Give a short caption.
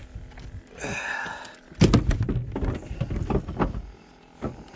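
Clunks, thunks and clicks of gear and fittings being handled on a fishing boat's deck.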